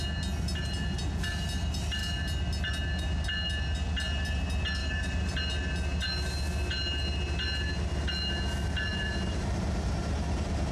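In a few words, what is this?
crossing bell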